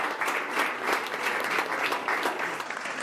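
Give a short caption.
Audience applauding: many hands clapping steadily and irregularly.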